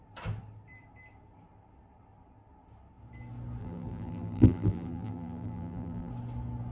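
Microwave oven being set and started: a click about half a second in, two short keypad beeps, another beep, then the oven starts running with a steady hum. Two sharp thumps just over a second after it starts are the loudest sound.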